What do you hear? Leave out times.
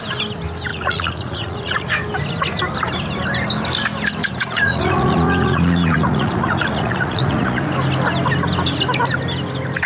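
A flock of chickens, hens and half-grown chicks, clucking and calling as they crowd around to be hand-fed.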